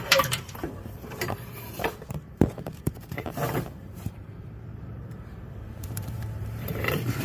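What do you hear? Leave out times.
Scattered light clinks, taps and rustles of hand and camera handling among the engine-bay parts.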